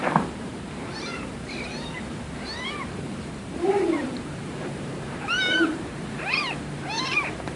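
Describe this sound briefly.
Very young kittens mewing while they are picked up and handled.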